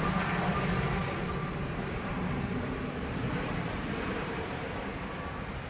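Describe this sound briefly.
Jet engines of an Embraer regional jet running on the landing roll as the aircraft slows on the runway, the noise fading steadily throughout.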